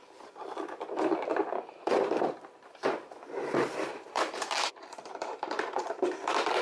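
Cardboard advent calendar box being handled, tilted and set back down on a wooden table: a series of cardboard rustles and scrapes, several of them short and sharp.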